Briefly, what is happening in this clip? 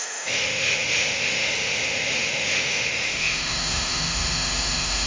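Abrasive blasting in a blast cabinet: a steady hiss of compressed air and grit from the blast gun against an old Record No.6 G clamp, changing abruptly a few times.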